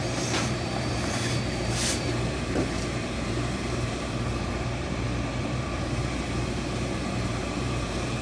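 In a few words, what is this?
steam iron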